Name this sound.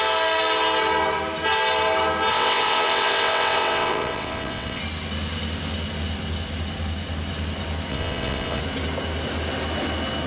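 freight train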